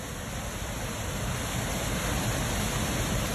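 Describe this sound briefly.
Mountain stream rushing over boulders in small whitewater cascades.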